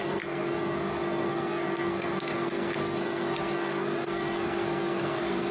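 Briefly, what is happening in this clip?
Makita angle grinders running on steel: a steady motor whine with a few light clicks.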